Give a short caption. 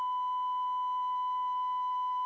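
Steady broadcast reference test tone, the 1 kHz sine tone that goes with colour bars.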